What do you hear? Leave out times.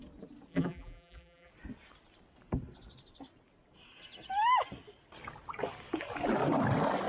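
Canoe paddles knocking against the hull and swishing through the water as a canoe is pushed and paddled backwards out of a narrow, overgrown creek. Sharp knocks come throughout.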